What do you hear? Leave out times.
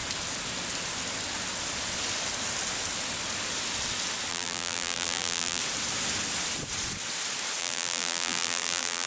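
Heavy thunderstorm rain pouring steadily.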